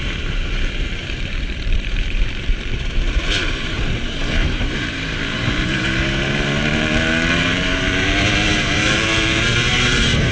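Dirt bike engine under hard throttle, its pitch rising steadily for several seconds before the revs fall away near the end. There are a couple of sharp knocks before it builds.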